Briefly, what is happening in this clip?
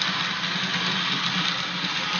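Walthers HO scale F40PH model diesel locomotive running along the layout: the steady whirr of its motor and the hiss and rattle of wheels on the rails, with many small clicks over the track.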